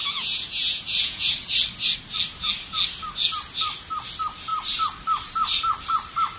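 Forest ambience: an insect chorus pulsing at about two to three beats a second, and a bird repeating a fast series of short down-slurred notes, about four a second, that grows louder from about a third of the way in.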